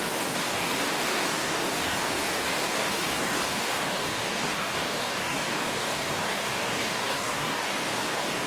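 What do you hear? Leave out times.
Waterfall cascading over rocks in a narrow stone-walled channel: steady, even rushing of falling water.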